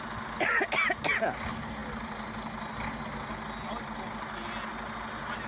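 IVECO Stralis 560's Cursor 13 straight-six diesel idling with a steady low hum. About half a second in, a person's voice breaks in with a short burst of coughing or laughing sounds, the loudest thing heard.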